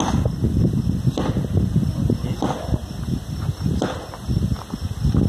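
Sharp taps at an even pace, about one every second and a quarter, like a hiker's steps or pole strikes on a rocky trail. Wind rumbles on the microphone throughout.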